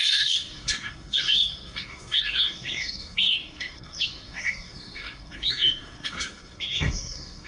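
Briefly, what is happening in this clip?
An albino (white) red-whiskered bulbul singing in its cage.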